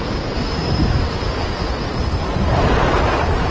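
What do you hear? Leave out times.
Wind rushing over the camera microphone of a downhill skier, with the skis running on groomed snow.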